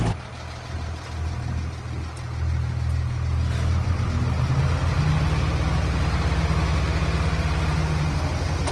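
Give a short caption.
Komatsu D20P crawler dozer's diesel engine working under load, its note stepping up and down in pitch.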